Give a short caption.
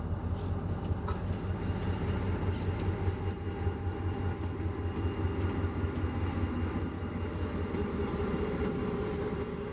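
EMD GT22CW diesel locomotive approaching at the head of a loaded hopper-car freight train.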